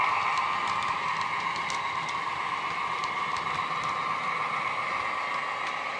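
Model Class 28 Co-Bo locomotive's Howes DCC sound decoder playing its diesel engine sound through the model's speakers, slowly fading as the train runs away round the curve, with faint clicks from the coach wheels on the track.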